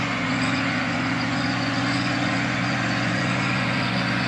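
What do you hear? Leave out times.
Kubota 24 hp compact tractor's diesel engine running steadily as it works through heavy mud.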